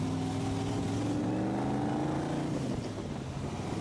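1964 Shelby Cobra's Ford 289 V8 accelerating, its pitch rising steadily, then easing off about three seconds in, heard from the open cockpit with some wind noise. The engine sounds great.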